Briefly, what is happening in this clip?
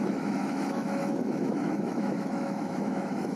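XCMG XE140 crawler excavator's diesel engine running steadily under load as it digs sand and swings its loaded bucket over to a tipper truck.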